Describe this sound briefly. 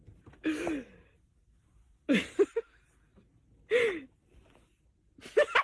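A person's short gasps and breathy laughs.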